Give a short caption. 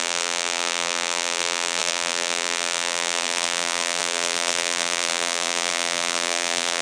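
A tall waterfall plunging down a cliff face into a rocky pool, heard as a steady rush of falling water.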